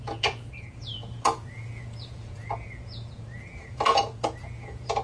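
Steel disc brake adapter bracket clinking and knocking against the rear axle housing flange as it is test-fitted by hand: a few short, sharp metal clicks, the loudest about three and a half seconds in.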